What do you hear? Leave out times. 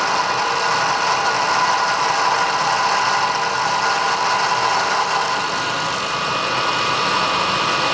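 CNC wood lathe spinning up.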